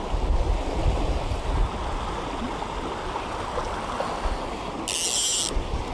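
Creek water rushing steadily over the rocks of a kayak chute, with an uneven low rumble of wind on the microphone. A brief high hiss sounds a little over four and a half seconds in.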